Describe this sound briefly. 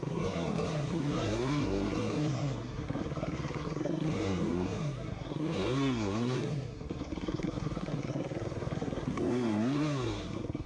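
Yamaha YZ250F dirt bike's 250 cc single-cylinder four-stroke engine running and revving up and back down in short bursts, over and over.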